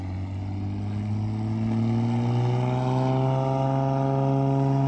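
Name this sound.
engine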